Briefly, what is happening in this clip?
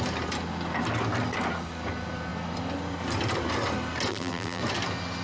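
Komatsu PC200-3 hydraulic excavator's diesel engine running steadily under load while the bucket digs out a tree stump, with repeated sharp knocks and cracks of the bucket striking soil and roots in clusters throughout.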